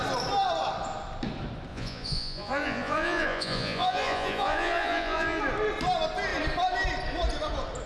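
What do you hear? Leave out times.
Futsal ball being kicked and bouncing on a wooden hall floor, with short thuds that echo in the large hall.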